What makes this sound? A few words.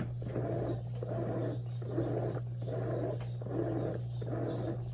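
washing machine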